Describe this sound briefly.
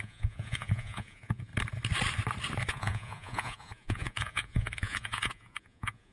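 Close rustling of parachute nylon, suspension lines and wingsuit fabric being gathered up by hand.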